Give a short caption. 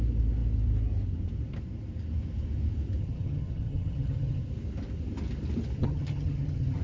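Volkswagen Kombi van on the move.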